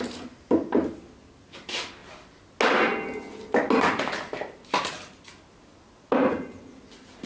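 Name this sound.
hammer blows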